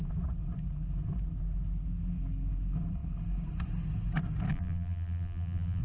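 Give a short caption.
Volkswagen Golf Mk2 engine running steadily under load off-road, its low drone shifting in pitch now and then, with scattered knocks from the car over rough ground.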